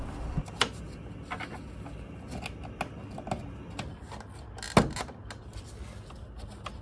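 Small plastic clicks and handling noises from a gloved hand fitting the new pump's wiring plug onto a boiler's circuit board, with one sharper click about five seconds in.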